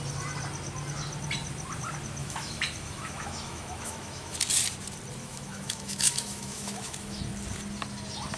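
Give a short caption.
Domestic turkeys moving about and displaying on gravel: scattered sharp clicks and taps from feet, pecks and rustling feathers, with wing flapping, over a low steady hum.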